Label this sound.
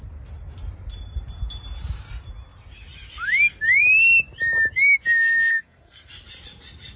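parrot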